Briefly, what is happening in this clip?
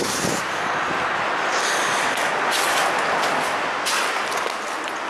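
Steady outdoor background noise with a few scattered short crunches and clicks.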